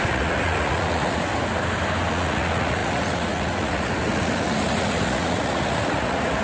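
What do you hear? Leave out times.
Steady noise of heavy toll-road traffic passing below: diesel trucks and cars.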